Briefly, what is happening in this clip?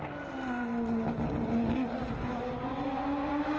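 Mazda 787B's four-rotor R26B rotary engine revving hard and easing off again and again as the car runs a tight course.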